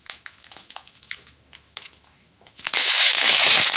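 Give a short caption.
Clear plastic zip bags of diamond painting drills being handled and shuffled, crinkling in several separate bursts with quiet gaps between.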